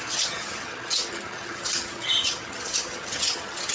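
Kitchen scissors snipping a bunch of fresh parsley over a dish: a series of short, crisp snips, roughly one every half second.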